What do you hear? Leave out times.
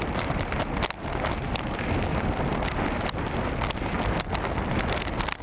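Wind buffeting an onboard camera on a moving mountain bike, mixed with tyre rumble on a rough farm track and frequent small knocks and rattles from bumps.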